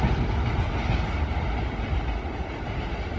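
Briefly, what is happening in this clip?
Rajdhani Express coaches running past at speed, their wheels rolling over the track in a loud, steady rumble.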